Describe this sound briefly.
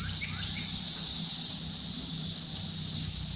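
Steady high-pitched chorus of insects, like crickets, running on without a break.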